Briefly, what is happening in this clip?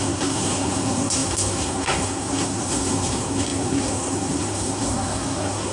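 Butter with chopped ginger, garlic, green chilli and grated carrot sizzling gently in a non-stick frying pan on a low flame, with a few faint clicks of the plate against the pan.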